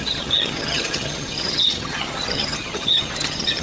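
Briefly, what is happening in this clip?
Riverside bush ambience: insects trill in a high, pulsing chorus throughout, and many short bird chirps and calls sound over it.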